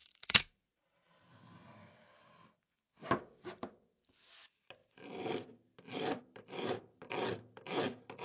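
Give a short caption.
Cured epoxy resin cast around a baseball bat being freed from its clear plastic mold, with loud crackling and tearing as the plastic and tape are pulled off.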